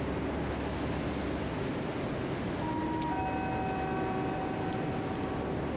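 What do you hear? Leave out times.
Train rumbling through the station with a steady low noise.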